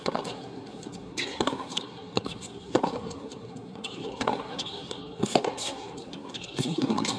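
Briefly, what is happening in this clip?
A long tennis rally on a hard court.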